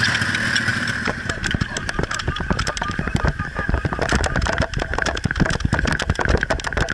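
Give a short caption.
Rapid footsteps and wind buffeting on a helmet-mounted camera during a sprint, over the steady drone of a portable fire pump's engine.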